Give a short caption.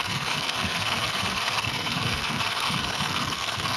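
19.2-volt cordless hammer drill in hammer mode, boring into a brick with a masonry bit.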